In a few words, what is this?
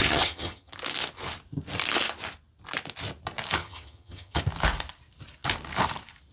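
slime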